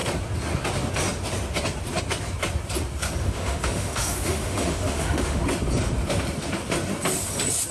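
Intercity passenger train rolling slowly into a station, heard from aboard: a steady low rumble with wheels clicking sharply and irregularly over rail joints, several times a second.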